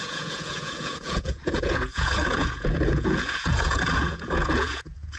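Hand-cranked ice auger grinding through lake ice in a steady scrape. From about a second in it turns louder and rougher, with irregular scraping and knocking, then stops about four and a half seconds in as the auger comes out of the hole.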